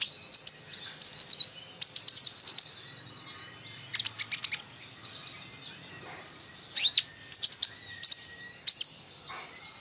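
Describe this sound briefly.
Olive-backed sunbird (kolibri ninja) singing.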